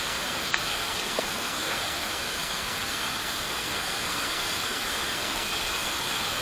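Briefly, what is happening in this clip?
Steady, even rush of a large waterfall in heavy flow, the water crashing into its plunge pool close by.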